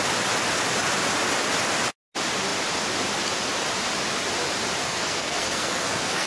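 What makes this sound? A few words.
waterfall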